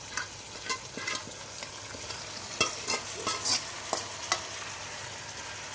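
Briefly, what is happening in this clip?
Thick masala marinade being scraped out of a steel bowl into a steel pot: irregular scrapes, taps and clicks of metal on metal and wet plops, over a steady hiss.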